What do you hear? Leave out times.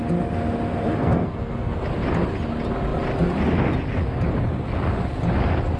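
Outboard motor running steadily at cruising speed, driving an aluminium boat along a river.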